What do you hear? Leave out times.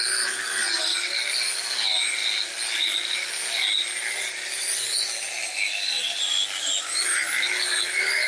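Handheld electric grinder running continuously under load while polishing a metal car suspension part, with a harsh high-pitched scraping of the wheel on the metal. The motor's whine wavers and dips in pitch several times.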